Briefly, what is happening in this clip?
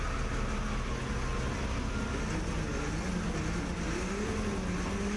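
Crane's diesel engine running under load.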